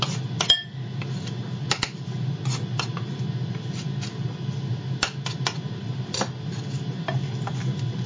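A wooden spatula and a metal utensil stirring and pressing a thick, sticky burger mixture in a glass bowl, with irregular clicks and taps of the utensils against the glass. A steady low hum sits underneath.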